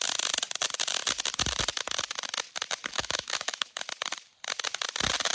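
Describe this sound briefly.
Consumer fireworks crackling.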